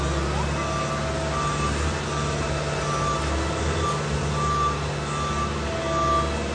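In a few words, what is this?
reversing alarm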